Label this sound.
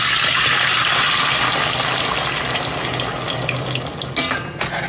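stirring pan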